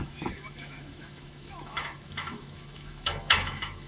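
Steady low hum of chairlift station machinery, with scattered brief voices and two sharp knocks near the end.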